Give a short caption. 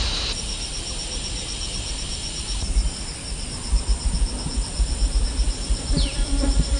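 Forest insect chorus: steady high-pitched buzzing and trilling.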